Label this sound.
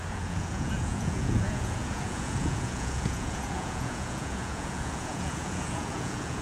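traffic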